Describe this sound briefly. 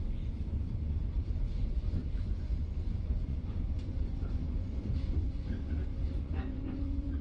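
Running sound inside the motor car of a JR 115-series electric train: a heavy, steady rumble of wheels on rail and the traction motors. A motor whine rises slowly in pitch as the train gains speed, with a few scattered clicks.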